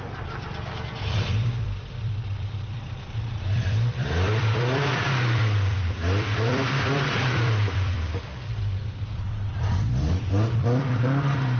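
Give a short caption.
1977 Mitsubishi Lancer (Dodge Colt) four-cylinder engine with its original Solex carburetor starting up.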